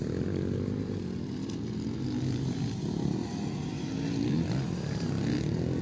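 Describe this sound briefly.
Motocross dirt bikes' engines revving hard as riders race past on a dirt track, rising and falling as they pass.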